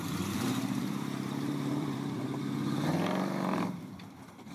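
Ford F-250's 302 (5.0) V8 through dual Cherry Bomb mufflers, revving hard under load as the truck climbs a steep dirt hill. The engine note rises and falls, then drops off about four seconds in as the truck reaches the top.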